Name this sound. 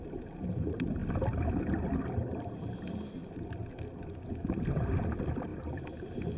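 scuba bubbles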